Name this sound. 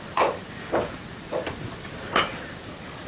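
clicks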